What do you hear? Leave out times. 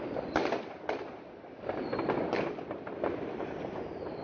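Fireworks going off all around: a continuous din of crackling and distant bangs, with many sharp, louder bangs throughout.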